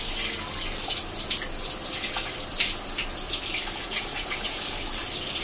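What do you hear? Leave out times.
Tap water running into a sink, with splashes as hands rinse lather off a face.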